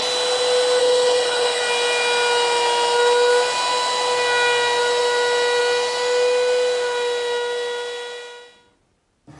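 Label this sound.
trim router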